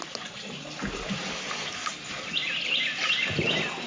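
A few sharp clicks right at the start, then a bird chirping a quick series of high notes about two and a half seconds in, over faint outdoor background noise.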